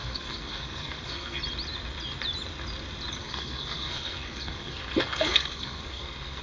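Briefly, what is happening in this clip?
A hooked carp splashing and sloshing the water at the surface near the landing net, with small birds chirping in the background and a few brief low knocks.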